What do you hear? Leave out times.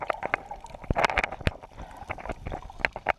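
Water sloshing and gurgling as heard underwater through a GoPro's waterproof housing, a muffled rushing that swells and fades, with many sharp clicks and a few louder knocks.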